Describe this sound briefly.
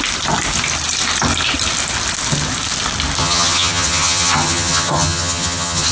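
Chapli kabab shallow-frying in oil in a nonstick pan on a low flame, sizzling steadily. A spatula taps and scrapes against the pan several times.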